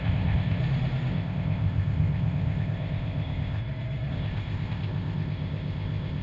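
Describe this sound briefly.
A car engine idling steadily, a low, even drone with no revving.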